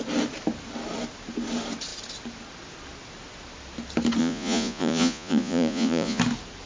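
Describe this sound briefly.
Hand nail file rasping back and forth across artificial full-cover tip nails to shape them, in quick repeated strokes.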